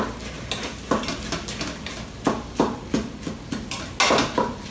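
A wooden spoon stirring browned ground beef in a stainless steel Instant Pot inner pot, giving a string of irregular scrapes and knocks against the pot, the loudest about four seconds in.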